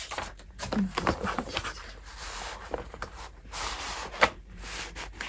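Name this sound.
handling noise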